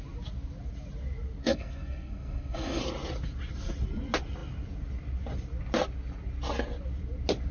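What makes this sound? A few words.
spoon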